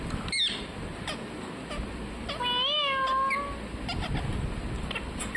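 Indian ringneck parakeet calling: a short shrill squeak about half a second in, then one drawn-out, rising-and-falling call about three seconds in, with a few light clicks between.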